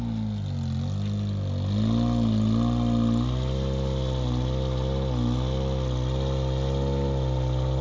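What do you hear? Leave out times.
Rock buggy's engine revving up and down under throttle as the buggy crawls up a rock ledge, its pitch rising and falling again and again.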